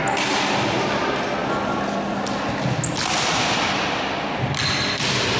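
Training swords, matched to the 1796 pattern British heavy cavalry trooper's sword, striking each other in sparring: about four sharp clacks, the loudest about two and a half seconds in. Each clack echoes off the walls of a large hall.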